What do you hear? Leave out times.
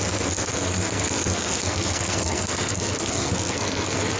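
Moong dal dosa batter and oil sizzling on a hot tawa: a steady hiss with faint scattered crackles, over a low steady hum.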